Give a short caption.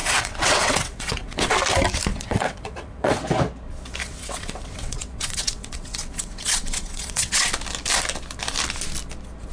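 Plastic wrap and foil trading-card pack wrappers being torn open and crinkled by hand, in a string of short, irregular rips and rustles.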